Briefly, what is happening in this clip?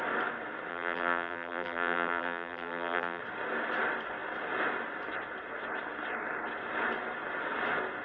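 Steady HF static and hiss from a Drake R77 marine receiver, heard as it is tuned across the shortwave band around 13 MHz. No station comes through, and a few faint steady tones sit in the hiss.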